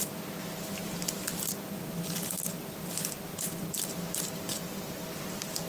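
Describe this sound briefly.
Flat paintbrush stroking acrylic paint onto thin crackly tissue paper: a quiet run of short scratchy brush strokes and paper crinkles.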